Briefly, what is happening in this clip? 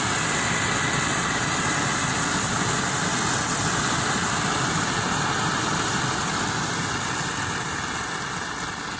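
Mr Light 2 white hand flare burning with a steady hiss of flame.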